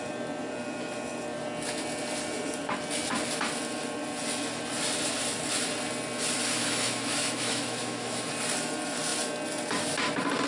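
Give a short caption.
Corded electric hair clipper running with a steady buzz as it cuts a toddler's short hair, broken by scattered clicks and short louder scratchy noises.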